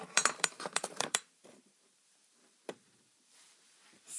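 Handling clatter: a quick run of clicks and knocks for about a second and a half, then a single sharp click about three seconds in.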